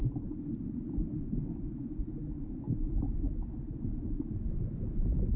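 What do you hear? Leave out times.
Muffled low rumble of water moving around an underwater camera's housing, with a few faint clicks.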